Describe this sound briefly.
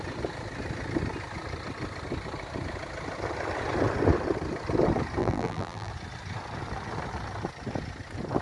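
Car engine idling steadily.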